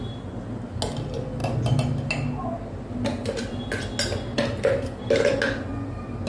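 A spoon clinking and knocking against a blender jar as thick date-and-almond milkshake is scraped out of it. There are a dozen or more irregular sharp clinks, some ringing briefly.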